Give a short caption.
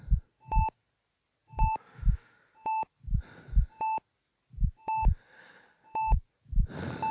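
Patient heart monitor beeping with each heartbeat, with low heartbeat thumps and gasping breaths that grow louder.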